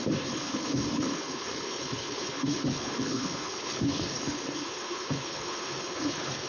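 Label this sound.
water tap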